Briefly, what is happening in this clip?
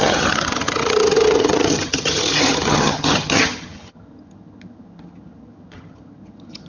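Blue protective plastic film being peeled off a new GE dryer's control panel.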